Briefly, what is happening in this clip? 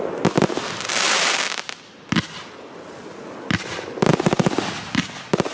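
Fireworks batteries firing.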